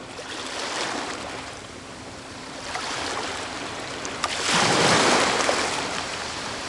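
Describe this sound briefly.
Ocean surf.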